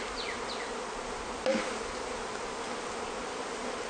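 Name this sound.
honeybees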